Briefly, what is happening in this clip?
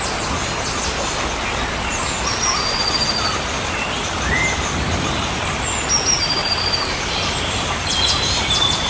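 Forest ambience at night.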